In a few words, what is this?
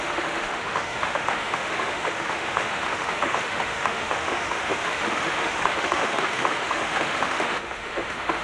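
rain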